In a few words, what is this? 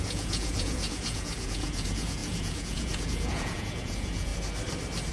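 scratching on paper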